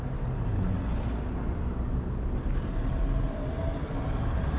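Street traffic going by, vehicle engines running in a steady low rumble.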